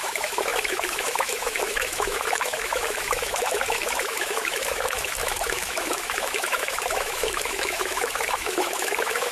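Water running through a bamboo-slat fish trap and splashing into a woven basket of small fish: a steady pouring splash full of small crackling drips and splashes.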